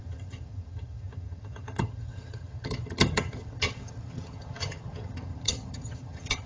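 Sharp metallic clicks and taps, about seven of them spread unevenly over several seconds, as a steel snap ring is worked into its groove in an aluminium motorcycle crankcase, over a low steady hum.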